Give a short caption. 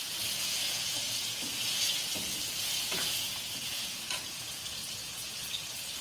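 Boiled mutton pieces sizzling steadily as they fry in oil in a nonstick karahi. A wooden spoon stirs them, with an occasional click or scrape against the pan.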